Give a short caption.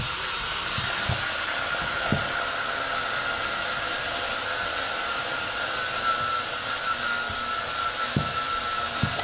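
Steady hiss of compressed air with a faint whistle, blown into a brake caliper to push out a seized piston, while locking pliers grip and twist the piston with a few light metal clicks.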